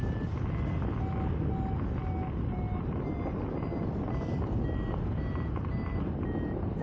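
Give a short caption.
A paragliding variometer beeping in a quick run of short tones.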